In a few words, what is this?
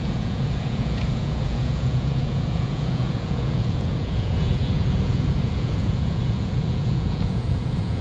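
vehicle engine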